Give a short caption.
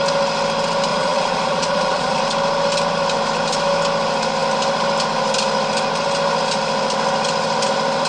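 Ford 7610 tractor's diesel engine running steadily at working speed while pulling a rake, heard close up from the bonnet beside the exhaust stack. Scattered faint ticks sit on top of the engine note.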